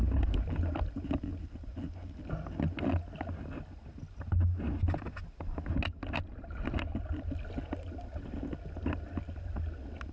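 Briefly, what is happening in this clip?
Muffled underwater noise picked up by a camera held below the surface: a steady low rumble of moving water with irregular sharp clicks and knocks scattered throughout.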